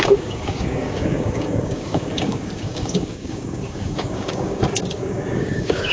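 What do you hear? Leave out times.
A golf cart riding over the course, heard as a steady low rumble with faint ticks and rattles.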